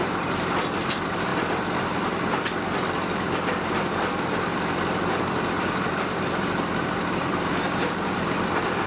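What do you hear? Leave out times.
Vintage sawmill running, its power engine and circular saw making a steady mechanical din with a regular low chug.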